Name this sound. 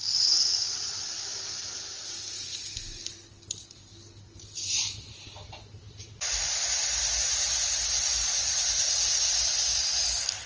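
pouring seeds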